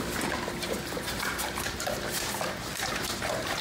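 Great Dane licking a stainless steel bowl clean: faint, irregular wet clicks of tongue and muzzle against the metal bowl.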